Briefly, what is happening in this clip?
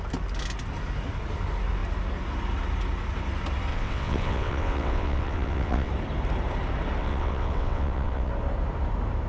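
Steady low rumble of idling diesel semi-trucks.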